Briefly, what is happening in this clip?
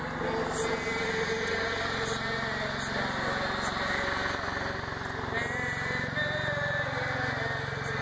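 Camera drone's small electric motors and propellers whirring steadily, with a few slight shifts in pitch as the motors adjust.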